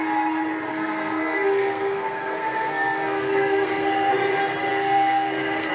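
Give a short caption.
Amplified strings of a stripped grand-piano frame, worked by hand to make layered, sustained drone tones that shift slowly.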